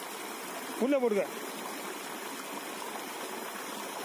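Steady rush of flowing water, with one brief spoken word about a second in.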